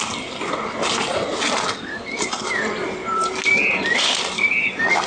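Tui calling: a scatter of short whistled notes, most of them from about two seconds in, mixed with sharp clicks.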